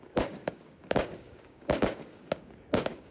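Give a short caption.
Homemade firework fountain spewing a column of sparks.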